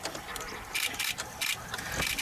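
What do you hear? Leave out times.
Camera shutters firing in rapid bursts.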